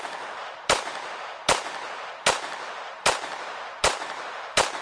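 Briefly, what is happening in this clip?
Glock pistol with an Advantage Arms .22 LR conversion kit firing CCI AR Tactical rounds.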